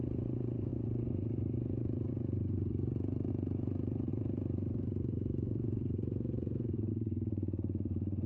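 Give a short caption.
Off-road vehicle's engine running steadily under way, close to the microphone, holding an even pitch throughout.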